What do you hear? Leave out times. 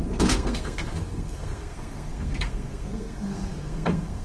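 Elevator running: a low rumble with scattered clicks and knocks.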